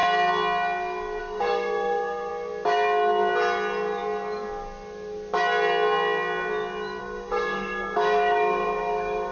alto, field path, sunday church bells